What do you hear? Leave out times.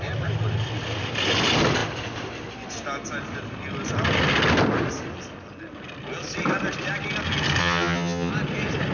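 A four-man bobsled's steel runners rushing over the ice track at speed.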